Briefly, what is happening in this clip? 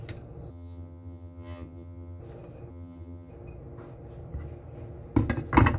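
Chinese cleaver chopping garlic cloves on a wooden cutting board.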